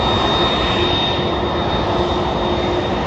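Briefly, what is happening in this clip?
Airbus A300F4-605R's twin General Electric CF6-80C2A5 turbofans running at low thrust while the freighter taxis, a steady jet noise with a held whine.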